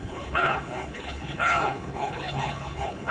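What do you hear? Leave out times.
Kholmogory geese honking: three loud calls.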